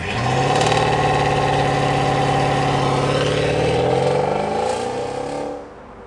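A Mercedes-Benz S550's twin-turbo V8, breathing through catless downpipes with a resonator delete and a Stage 2 tune, accelerating hard away. The loud exhaust note climbs steadily in pitch and then drops off suddenly about five and a half seconds in. A couple of sharp clicks come near the end.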